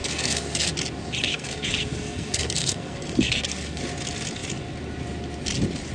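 Ambience of a large, hushed outdoor crowd: a steady low rumble with scattered short rustles, shuffles and clicks.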